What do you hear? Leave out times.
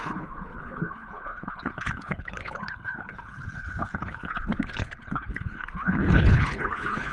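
Underwater sound heard through a diver's camera.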